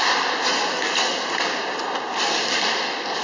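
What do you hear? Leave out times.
Recurve bows being shot along a busy indoor archery line: scattered sharp clicks, taps and thuds, a dozen or so irregularly spaced, over a steady murmur of voices in a large sports hall.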